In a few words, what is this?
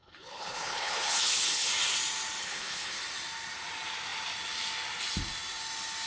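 vacuum cleaner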